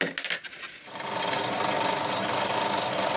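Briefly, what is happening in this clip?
Scattered clicks and taps of a steel ruler and marker on a wooden workbench while a knife blank is marked out.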